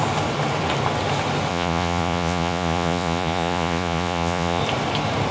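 A pot of pork and vegetable soup boiling on an electric stove: a steady bubbling hiss with faint small pops, over a low steady hum.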